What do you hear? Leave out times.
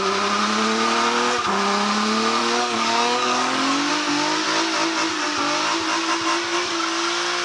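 Infiniti G35 coupe's 3.5-litre V6 revved hard through a burnout, with tyre squeal.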